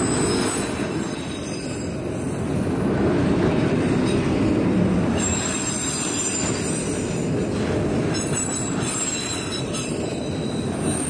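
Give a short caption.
Loaded autorack freight cars rolling past: a steady rumble and clatter of steel wheels on rail.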